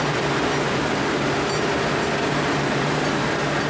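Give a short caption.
Steady industrial machinery hum with a constant low drone and an even background noise, unchanging throughout.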